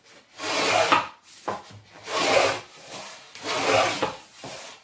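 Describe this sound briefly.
Wooden marking gauge cutter dragged along the edge of a board, scoring a deep line for a rabbet.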